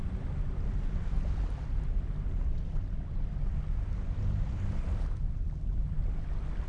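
Loud, steady low rumble of wind buffeting the microphone, over the drone of a formation of single-engine propeller planes passing overhead.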